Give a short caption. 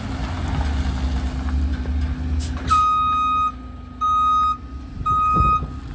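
Heavy hi-rail maintenance-of-way truck's diesel engine running steadily as it manoeuvres off the track.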